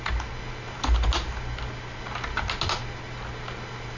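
Computer keyboard being typed on, a short run of irregular key clicks as a terminal command is entered.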